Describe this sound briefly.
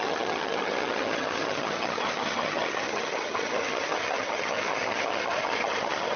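Freight cars rolling past on the rails, a continuous clattering of wheels on track.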